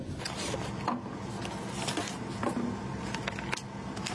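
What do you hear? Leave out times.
Gloved hands handling computer hardware and its packaging.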